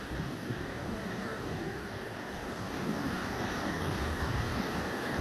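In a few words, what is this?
floodwater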